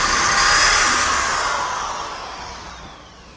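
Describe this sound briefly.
Corded DeWalt drill running a collared pocket-hole bit through wood in a pocket-hole jig, a steady high whir.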